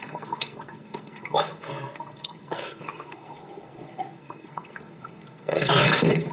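Water sloshing in a plastic bottle with small gulping sounds as a person drinks from it, then a loud burst of noise about five and a half seconds in.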